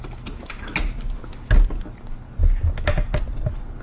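Irregular light metallic clicks and taps of hand tools and small fasteners being handled against a scooter engine's fuel line clamps and throttle body, a few louder knocks among them.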